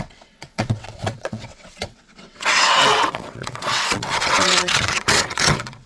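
Handling of a Funko Pop vinyl figure's cardboard box and clear plastic tray: taps and knocks, a burst of crinkling plastic about two and a half seconds in, then more rubbing and scraping of the packaging.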